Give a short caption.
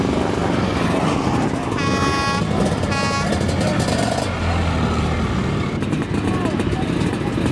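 Sidecar motocross outfits' engines running hard on the track.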